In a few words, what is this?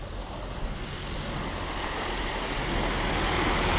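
vehicle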